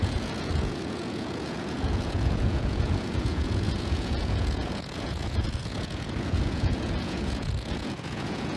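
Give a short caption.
Starship SN8's three Raptor rocket engines running at full burn during ascent: a steady deep roar with constant crackling.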